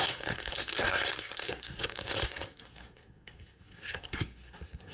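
Foil wrapper of a Pokémon TCG booster pack being torn open and crinkled by hand for about two and a half seconds, then faint rustling and clicks as the pack is handled.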